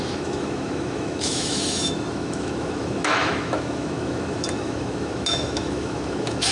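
A short hiss of an aerosol lubricant being sprayed, then a sharp metallic clank about halfway through and a couple of lighter clinks as the metal fuel-pump cover and tools are handled. A steady low hum runs underneath.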